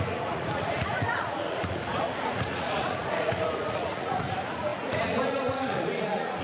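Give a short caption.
A basketball being dribbled on a hardwood gym floor, bounce after bounce, under the steady chatter of a crowd of people.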